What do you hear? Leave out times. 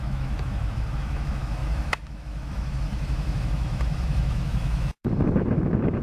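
Chopped custom Chevy van's engine running low and steady as the van drives along the road, with wind on the microphone. The sound breaks at two edits.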